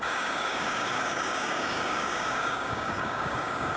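Petrol-burning Shmel-2 primus stove's burner running at a high flame with a steady, hissing burn. It dips briefly right at the start, then comes back at full strength.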